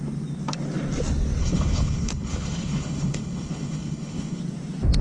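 Fishing-tackle handling noise close to the microphone: two sharp clicks, the second louder, as a soft plastic worm is rigged on a hook and a baitcasting reel is handled. A low rumble starts suddenly near the end.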